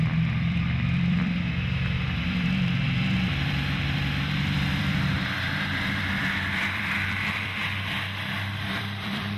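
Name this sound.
aircraft engine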